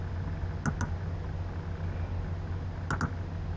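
Computer mouse clicking: two quick pairs of clicks, about two seconds apart, over a faint low hum.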